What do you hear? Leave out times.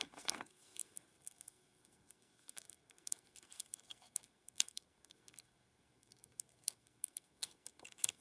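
Close handling of a sheet of plastic gem stickers.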